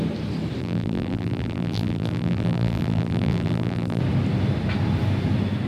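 A wheel loader's diesel engine, out of the machine on a test stand with drum-fed fuel hoses, running steadily at idle while it is checked for any odd sound.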